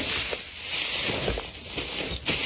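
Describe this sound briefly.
Crinkling and rustling of a plastic shopping bag being handled, with irregular soft knocks and rubbing from the phone being moved around.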